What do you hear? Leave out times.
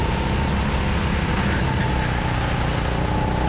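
Go-kart engine running hard, its pitch rising and falling repeatedly as the kart speeds up on the straights and slows for the corners, over a steady low rush of wind on the onboard microphone.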